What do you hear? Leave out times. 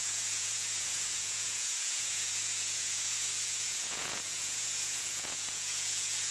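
Steam sanitizing machine jetting 180 °C steam from its hand nozzle, a steady high hiss. A low hum from the machine cuts in and out several times.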